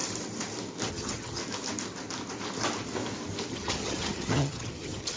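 A whiteboard being erased: a run of irregular soft rubbing strokes and light knocks against the board.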